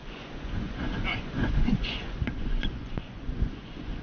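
Wind buffeting the microphone while snow is dug by hand from around a snowmobile's ski. A short grunt or voice sound comes about two seconds in, followed by a few sharp snaps or knocks.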